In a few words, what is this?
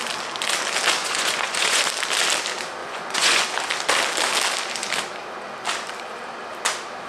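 plastic bag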